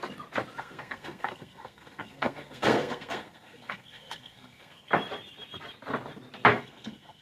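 Sheep moving about in a wooden-railed pen: scattered knocks and clatters against the rails and slatted floor, with a few louder sounds about two and a half, five and six and a half seconds in.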